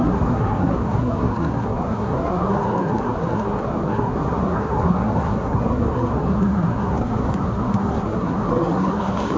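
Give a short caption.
Steady wind rumbling on a chest-mounted camera microphone.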